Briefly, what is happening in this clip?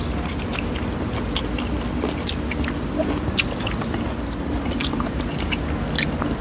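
Close-miked eating sounds of grilled chicken being torn and chewed by hand: scattered wet clicks and lip smacks over a steady low hum.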